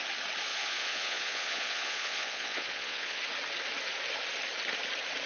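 Small waterfall pouring into its pool: a steady splashing rush of falling water.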